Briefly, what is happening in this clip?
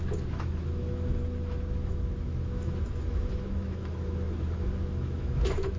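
Komatsu 901 forestry harvester heard from inside its cab: the diesel engine runs steadily under load with a constant hydraulic whine, broken by scattered sharp knocks as the C93 harvester head grips and works the trees.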